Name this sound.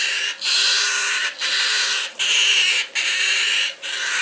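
cockatoo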